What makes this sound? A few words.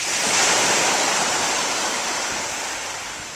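ocean waves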